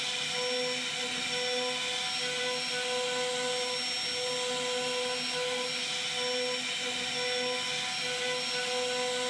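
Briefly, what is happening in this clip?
CNC router spindle running steadily as its small carving bit mills a relief pattern into a wooden panel: a constant high whine with a cutting hiss over it.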